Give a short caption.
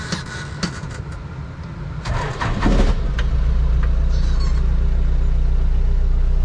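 Toyota Land Cruiser BJ73's 13B-T four-cylinder turbodiesel being started.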